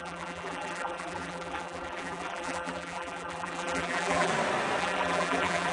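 Gas torch flame hissing steadily against a steel bar, preheating it to about 300 °F before welding. The hiss gets a little louder about four seconds in.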